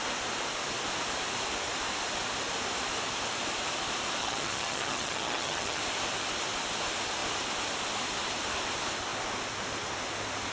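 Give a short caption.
Steady rush and splash of a small woodland waterfall spilling over rock ledges into a shallow pool, running full after heavy rain.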